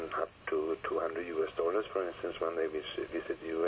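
Speech only: a man talking, his voice thin and narrow-band as over a telephone line.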